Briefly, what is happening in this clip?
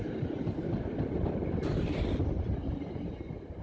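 A commuter train's single-level passenger coaches roll past close by, wheels rumbling and clacking over the rail.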